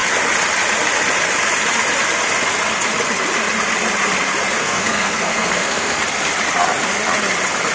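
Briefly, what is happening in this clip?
Small waterfall splashing steadily into a shallow pond: a constant, even rush of falling water.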